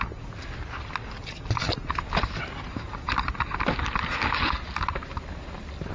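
Irregular scrapes and knocks of hands and shoes on rock, with dry grass rustling, as someone scrambles up a steep rocky slope.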